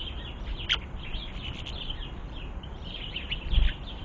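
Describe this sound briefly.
Small garden birds at a seed feeder chirping and twittering in a steady stream of short, quick calls.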